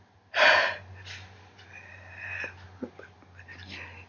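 A woman's sharp breathy gasp about half a second in, the loudest sound, followed by softer whispery breath and mouth sounds and a few faint taps.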